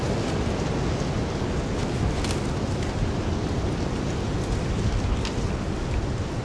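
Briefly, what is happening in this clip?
Wind buffeting the microphone with a heavy low rumble, over scattered sharp crackles and snaps from a small twig fire being fed.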